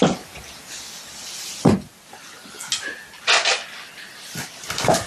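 A few separate dull thuds and knocks a second or two apart, the loudest about one and a half seconds in, with a short rustle between them: things being handled and set down in a small room.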